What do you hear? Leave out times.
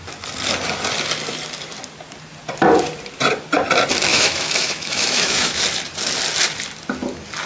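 Packaging crinkling and rustling in the hands as a clear plastic straw tumbler is taken out of its cardboard box.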